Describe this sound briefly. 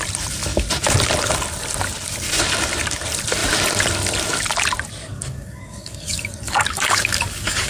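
Hands swishing and scooping muddy water in a plastic tub as dirt crumbles into it.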